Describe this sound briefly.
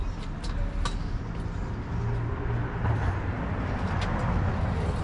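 Street traffic: cars passing with a steady low rumble.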